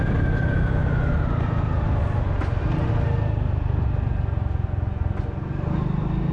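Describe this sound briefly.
Road vehicle driving: steady engine and road rumble.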